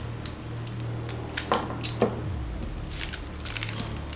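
Small clicks and taps of paint supplies being handled, an ink pot and brush being picked up, over a steady low hum.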